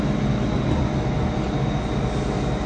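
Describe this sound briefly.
MTR M-Train carriage heard from inside at a door, rolling slowly into a platform with a steady low rumble from the wheels and running gear.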